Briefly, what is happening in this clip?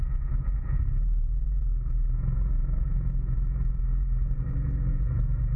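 2013 Honda Foreman ATV's single-cylinder four-stroke engine running while riding, heard close from the front rack.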